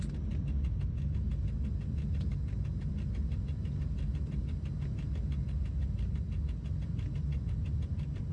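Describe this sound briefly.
Inside the cab of an electric freight locomotive on the move.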